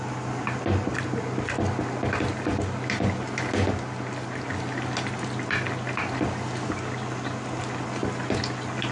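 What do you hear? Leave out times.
Fish curry gravy boiling in a nonstick pan, with scattered sharp pops and clicks and the occasional knock of a wooden spoon against the pan, over a steady low hum.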